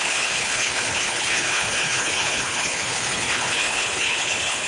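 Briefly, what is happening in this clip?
Angle grinder with a thin cut-off disc slicing through the steel of an old circular saw blade.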